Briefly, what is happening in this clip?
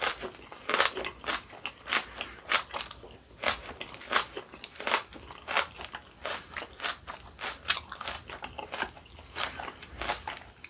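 A person chewing and biting crunchy kimchi with the mouth close to the microphone, a continuous run of crisp crunches.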